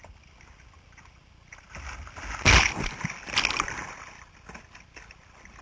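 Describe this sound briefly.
Kayak paddling on a river.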